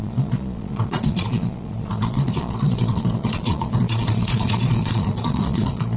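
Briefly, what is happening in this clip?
Typing on a computer keyboard.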